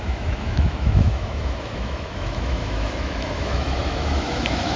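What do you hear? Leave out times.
Street traffic.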